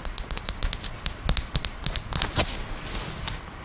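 Long fingernails scratching a plush toy close to the microphone: a quick run of short, sharp scratches that thins out about two and a half seconds in.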